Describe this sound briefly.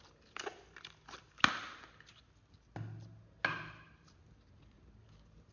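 Thick slime squelching and popping as it is squeezed out of a plastic bottle and stretched by hand.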